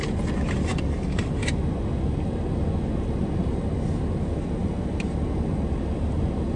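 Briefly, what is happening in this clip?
Steady low rumble inside a parked car's cabin.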